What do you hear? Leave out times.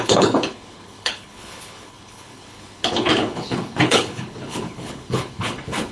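Scattered clicks, taps and short rattling scrapes of small plastic and metal parts being handled while a lamp holder's flex is screwed into the terminals of a plastic ceiling rose.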